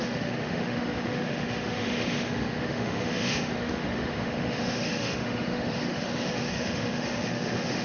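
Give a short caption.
Electric nail drill (e-file) running at a steady speed with a steady hum, its bit filing and shaping an acrylic nail.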